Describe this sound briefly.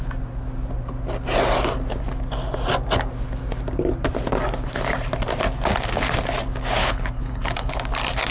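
Plastic shrink wrap being torn and crinkled off a sealed box of hockey trading cards, in irregular crackling handfuls with a few sharp clicks and snaps. A faint steady low hum sits underneath.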